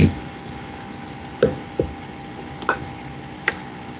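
Four light, sharp clicks, one every second or so, from a plastic graduated cylinder being handled and set on a tabletop.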